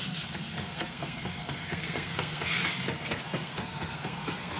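Gas cutting torch hissing steadily as its flame plays on red-hot steel, throwing sparks. A steady low hum and a rapid ticking, about six a second, run underneath.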